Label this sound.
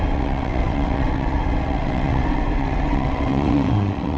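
car engine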